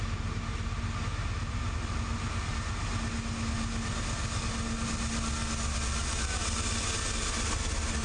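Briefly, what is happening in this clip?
Several diesel-electric locomotives leading a CSX coal train approach and pass close by. Their engine rumble grows steadily louder as they draw near.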